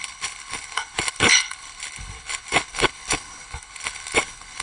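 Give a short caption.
A knife slicing through kinetic sand with a faint soft crumbling hiss.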